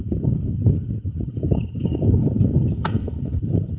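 A steady low rumble throughout, with a single sharp click about three seconds in as a desktop RAM module is pressed down into its motherboard slot and the slot's retaining clip snaps shut.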